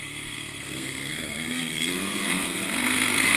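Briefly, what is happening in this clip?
Dirt bike engine heard from on board while riding.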